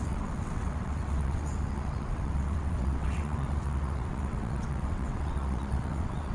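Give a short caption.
Steady outdoor background: a constant low rumble with a few faint, short high chirps and ticks scattered through it.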